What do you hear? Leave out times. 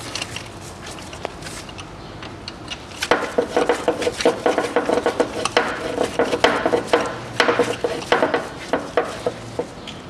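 Metal tools clinking as they are handled.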